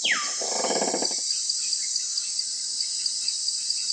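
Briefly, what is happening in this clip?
Jungle soundscape: a steady, high chorus of insects throughout.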